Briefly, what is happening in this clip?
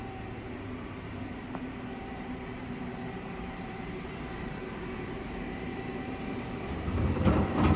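Femco Durga-25E CNC turning center powered up and idling: a steady mechanical hum with a few steady whining tones from its motors and hydraulics.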